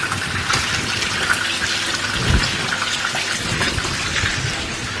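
Diced onion sizzling steadily in hot oil in a frying pan, alongside smoked pork ribs frying in a second pan.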